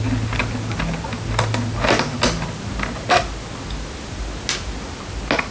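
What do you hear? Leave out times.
Irregular small clicks and ticks of a hand driver and tiny screws as the bolts are worked out of the strap mount on DJI FPV goggles, a few sharper clicks among quieter handling taps.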